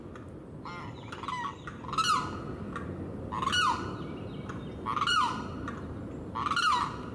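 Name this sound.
limpkin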